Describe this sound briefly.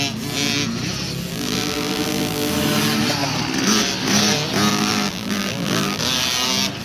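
Several small kids' pit bike engines running on the race track, revving up and falling back again and again as the riders accelerate, shift and back off through the turns.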